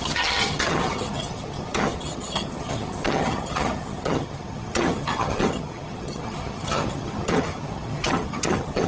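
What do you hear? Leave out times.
Steel cleaver knocking against a round wooden chopping block while mullet is cut up.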